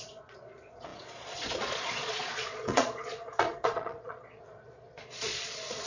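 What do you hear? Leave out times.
Kitchen tap running into a stainless steel sink and metal pot. First there is a short spell of splashing with a few sharp metal clinks.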